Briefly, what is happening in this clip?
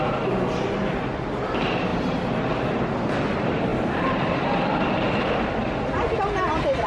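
Chatter of many people's voices in an airport boarding area.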